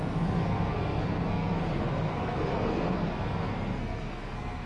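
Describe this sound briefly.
Passenger train running along the line.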